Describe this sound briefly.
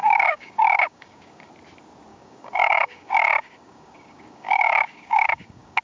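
Slate-over-glass friction turkey pot call (a 2.5-inch walnut pot) worked with a cedar striker, giving turkey clucks and purrs. The sound comes as short notes in groups of two or three, with single sharp clicks between the groups.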